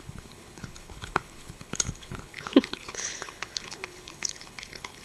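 Small dog gnawing a hard rice bone chew, her teeth making irregular clicks and crunches against it, one sharper crack about two and a half seconds in.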